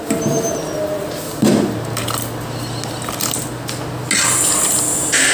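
Stainless steel ladle stirring a pot of thick coconut-milk dessert, knocking and scraping against the metal pot with some liquid sloshing. There are a few sharp clinks and a scraping stretch near the end, over a low steady hum.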